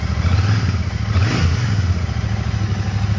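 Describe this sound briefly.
Royal Enfield Shotgun 650's 648cc parallel-twin engine running steadily through its exhaust.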